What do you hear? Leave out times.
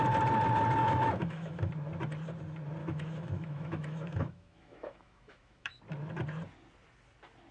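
Brother XR9550 computerized sewing machine stitching programmed alphabet lettering.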